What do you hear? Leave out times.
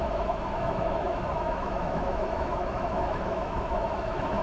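Subway train running steadily along the track, with a constant rumble and hum and a few short clicks now and then.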